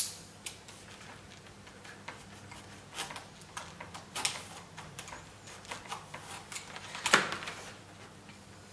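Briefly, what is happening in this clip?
Hobby knife cutting and scraping into a foam control surface to enlarge a hinge slot, with the foam parts handled: faint, irregular small clicks and scratches.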